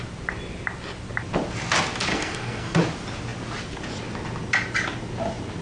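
Handling of a plastic water bottle: scattered small clicks and rustles, one sharper knock a little over two and a half seconds in, then clicks as the cap is worked open.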